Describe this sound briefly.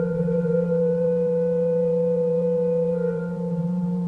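Pipe organ holding sustained chords over a steady low note, the upper notes changing slowly.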